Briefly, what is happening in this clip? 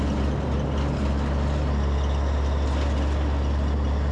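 Semi truck's diesel engine running steadily under way, with a low drone and a steady hum.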